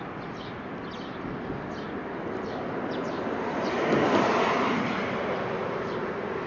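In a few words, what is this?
road traffic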